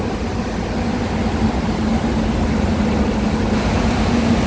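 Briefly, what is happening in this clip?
SEPTA Silverliner IV electric commuter train rolling past the platform with a steady low rumble, its wheels giving two short high-pitched squeals.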